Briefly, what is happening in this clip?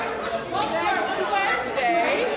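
Several people talking at once.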